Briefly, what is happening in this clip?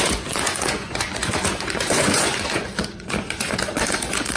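Foil-lined plastic Pedigree Dentastix bag crinkling and crackling as hands work it open, with a couple of short pauses.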